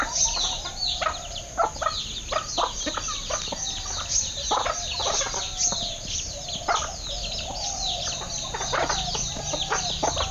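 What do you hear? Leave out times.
A steady chorus of animal calls.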